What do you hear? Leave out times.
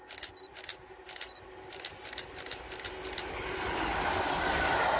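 Class 66 diesel locomotive's two-stroke V12 engine and wheels, hauling a rake of coaches on the approach and pass.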